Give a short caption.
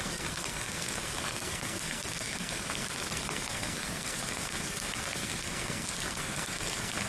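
Steady rain ambience with a fireplace crackling, irregular sharp pops scattered over the even patter.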